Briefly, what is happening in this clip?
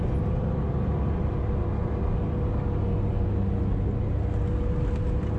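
Sherp amphibious ATV's diesel engine running under load, heard from inside the cab.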